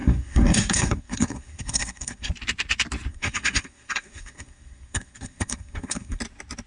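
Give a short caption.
Metal clicks, knocks and scrapes of a car starter motor being handled and taken apart by hand on a workbench, its housing, armature and end cap shifting against each other.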